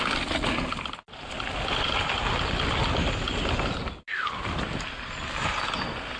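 Electric mountain bike being ridden on a dirt singletrack trail: steady rumble of tyres and rattling bike with wind on the helmet camera's microphone, broken by brief dropouts about every three seconds. A short falling whine comes about two-thirds through.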